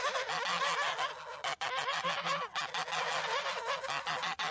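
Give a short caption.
A group of angry geese honking.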